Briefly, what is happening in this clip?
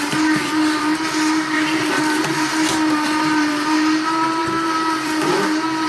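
Electric juicer motor running steadily while juicing beetroot, apple and ginger, with a few short knocks and rattles on top; its pitch wavers and dips briefly late on.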